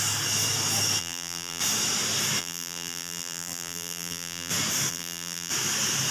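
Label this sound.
background noise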